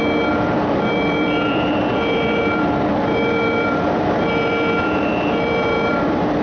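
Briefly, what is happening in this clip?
Railcar indexer moving a hopper car.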